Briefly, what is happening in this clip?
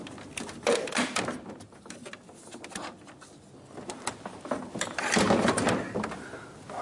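Plastic front bumper cover of an Acura MDX being knocked into place with a gloved fist.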